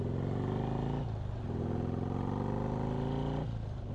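Harley-Davidson Street Glide's V-twin engine pulling hard under acceleration, its pitch climbing. It drops back for an upshift about a second in and climbs again, with a second shift near the end.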